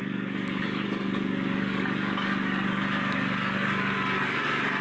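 Riding lawn mower's engine running steadily, with a small shift in pitch near the end.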